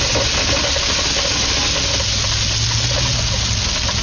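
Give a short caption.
Gravel pouring out of the tailgate of an aluminum East end-dump trailer.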